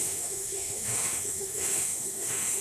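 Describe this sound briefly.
Water spraying from a garden hose onto a wall and a tiled floor: a steady hissing spray with splashing.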